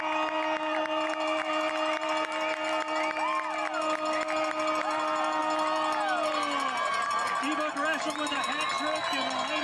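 Crowd cheering and screaming in celebration, with a long steady horn blast that drops in pitch and cuts out about six and a half seconds in.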